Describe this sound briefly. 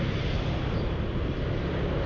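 Steady wind rush on the microphone and low rumble of a motorbike riding along a city street.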